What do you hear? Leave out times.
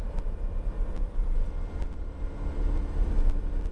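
Volvo B12BLE bus heard from inside the cabin while driving: a steady engine drone and low road rumble, with occasional short clicks and rattles.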